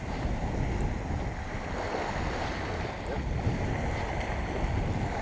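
Small surf washing onto a sandy beach, a steady wash of water with wind buffeting the microphone.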